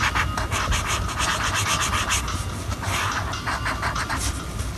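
Felt-tip marker scribbling on folded origami paper, colouring in a small patch in rapid, faint, scratchy strokes.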